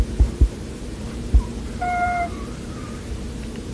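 A Miniature Pinscher giving a short, high whine about halfway through, held on one pitch for about half a second, then a fainter one. A few soft, low thumps come before it.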